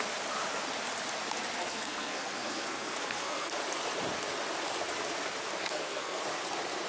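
Steady rain falling on the water surface and surroundings, an even hiss, with a few sharp ticks.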